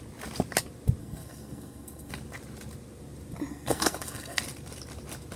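Small toys being handled and rummaged through: scattered soft clicks and rustles, with a cluster about half a second in and another about three and a half seconds in.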